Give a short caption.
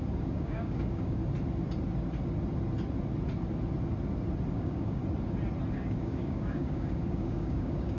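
Steady low roar of a Boeing 737-700 in flight, heard from inside the passenger cabin: airflow and CFM56-7B engine noise, unchanging throughout.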